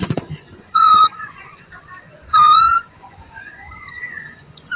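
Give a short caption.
Baby macaque calling from high in a papaya tree.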